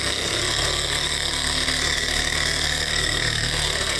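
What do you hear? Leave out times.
Small alcohol-burner-heated Stirling engine running steadily, its piston and flywheel making a fast, even mechanical hum.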